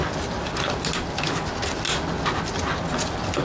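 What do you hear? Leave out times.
Light scattered clicks and knocks of the OS FF-240 Pegasus model engine's metal crankcase being handled and turned on a bench mat.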